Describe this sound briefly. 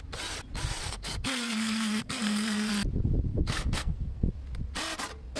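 Foster FK 38-21 21V cordless drill running in a string of short clips that start and stop abruptly: drilling into wood, driving a screw and boring into a wall, with the motor's whine changing from clip to clip.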